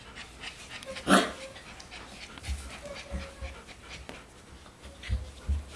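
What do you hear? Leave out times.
Four-week-old golden retriever puppies panting quickly.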